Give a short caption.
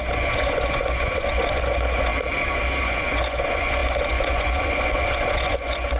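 Steady wind rush and trail rumble from a fast ride down a dirt track, buffeting a mounted camera.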